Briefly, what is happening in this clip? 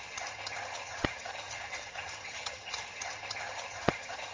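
Audience applauding steadily in a large hall.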